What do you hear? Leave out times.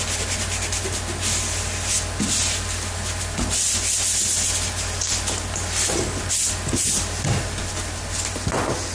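A hand rubbing and smoothing a flap of EPDM rubber membrane onto a primed wall to bond it, in a series of soft swishing strokes.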